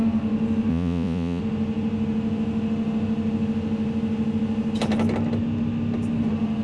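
Hitachi ZX200-5G excavator's diesel engine revving up to high idle, about 2000 rpm, and running with a steady hum while both hydraulic pumps are held over relief at about 37.8 MPa. Heard from inside the cab. A short clatter about four and a half seconds in, as the relief load comes off.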